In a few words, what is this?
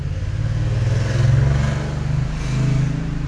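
vehicle engine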